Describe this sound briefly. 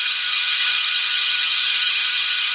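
A steady hiss with a few faint, constant hum tones and no low end, like machine or room noise.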